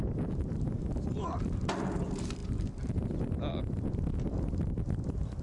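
Wind buffeting the camera microphone: a loud, steady low rumble, broken by a few brief words.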